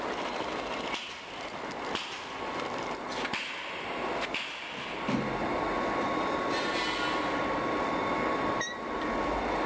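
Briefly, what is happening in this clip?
Circular scarf-knitting machine running, its needle cylinder and yarn feeders making a steady mechanical clatter as it knits a tube of yarn.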